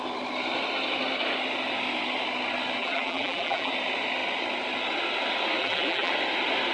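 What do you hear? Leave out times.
Diesel engine of a JCB 3DX backhoe loader running steadily as the machine works.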